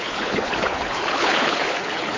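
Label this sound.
river water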